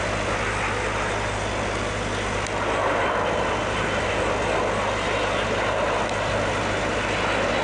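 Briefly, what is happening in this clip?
Steady engine rumble under a broad, even roar, with a constant low hum and no clear rise or fall.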